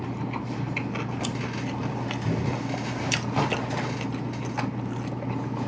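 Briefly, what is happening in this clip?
A person chewing a mouthful of food close to the microphone, with faint scattered clicks and smacks over a steady low hum.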